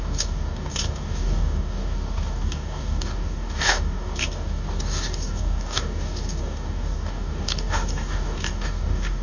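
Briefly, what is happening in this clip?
A person chewing and biting food close to a clip-on microphone, with irregular crisp crunches between mouthfuls.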